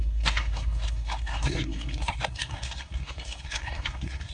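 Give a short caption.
Hands and bare feet squelching and splashing in shallow muddy water: a run of irregular small splashes, drips and trickles.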